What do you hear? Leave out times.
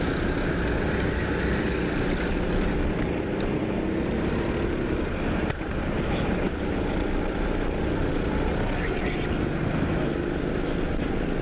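Racing kart's engine running hard, heard from a camera mounted on the kart, with the engine note rising and falling slightly through the corners; other karts' engines run close by.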